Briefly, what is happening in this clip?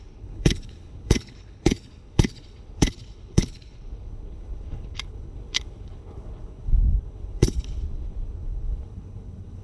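Suppressed .22 LR pistol, a GSG Firefly with a SilencerCo Warlock 2 suppressor, firing.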